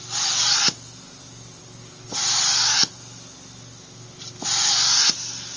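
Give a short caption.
Upholstery extraction tool making passes over a fabric sofa cushion.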